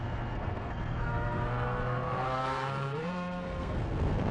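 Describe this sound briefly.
Onboard sound of a Suzuki RGV250 two-stroke twin at racing speed under heavy wind rush.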